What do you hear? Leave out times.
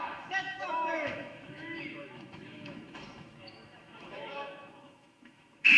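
Basketball dribbling and bouncing on a hardwood gym floor amid voices of players and spectators during live play.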